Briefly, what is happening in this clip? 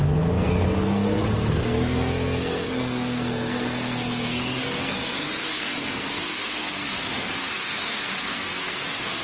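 Unlimited super stock pulling tractor, a modified John Deere 7720, launching and running at full throttle under the load of the pull.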